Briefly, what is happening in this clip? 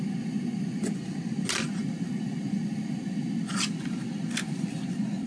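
Plastic CD jewel case being handled, picked up, turned over and opened: scattered sharp plastic clicks and taps.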